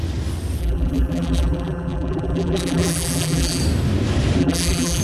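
Double-stack intermodal freight train's well cars rolling past with a steady heavy rumble of wheels on rail. High metallic squeals come and go from about two and a half seconds in.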